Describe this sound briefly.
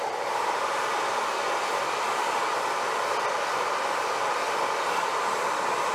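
Hair dryer blowing steadily.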